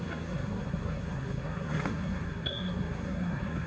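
Car engine idling steadily, heard from inside the cabin, with a couple of faint clicks and a brief high chirp about two and a half seconds in.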